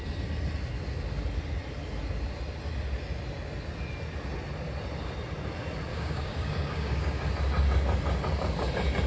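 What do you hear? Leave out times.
Intermodal freight train of trailers on flatcars rolling past, a steady rumble with rhythmic wheel clatter over the rail joints.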